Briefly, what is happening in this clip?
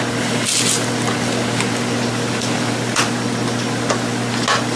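Scattered small plastic clicks and knocks as batteries are fitted into a compact portable radio's battery compartment and its cover is handled.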